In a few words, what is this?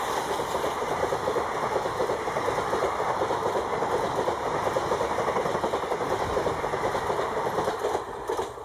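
train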